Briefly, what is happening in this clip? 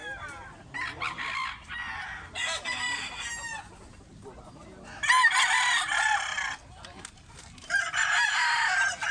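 Gamecocks (roosters) crowing repeatedly.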